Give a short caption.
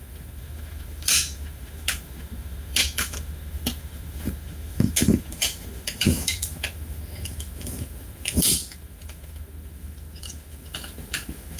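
Plastic toy parts clicking and snapping at irregular intervals as a Transformers figure is handled and its joints and pieces are moved. A few clicks are sharp and loud.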